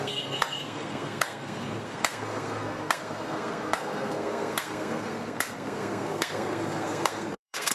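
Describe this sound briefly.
Hand hammer striking a red-hot steel knife blade on a steel post anvil, in a steady rhythm of sharp metallic blows over a steady mechanical hum. After a cut the blows come much faster and keep up in a long run.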